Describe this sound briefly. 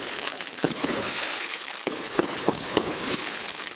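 Pyrotechnic fireworks display: many aerial shell bursts banging in quick succession over a steady hiss and crackle.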